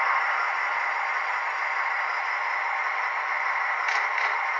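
Model train coaches rolling along the layout track: a steady whirring rush of wheels on rail, with a few faint clicks near the end.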